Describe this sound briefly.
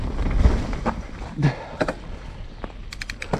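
Ghost Riot Enduro mountain bike descending a wet dirt trail: tyre rumble and wind on the helmet mic.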